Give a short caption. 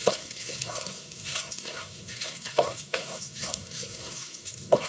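Washed raw rice frying in hot vegetable oil, sizzling and crackling as it is stirred and scraped around the pan with a wooden spatula.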